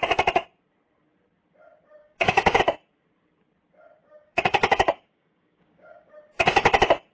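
Tokay gecko calling: four loud pulsed calls about two seconds apart, each a rapid rattle lasting about half a second and led in by a short, much softer note.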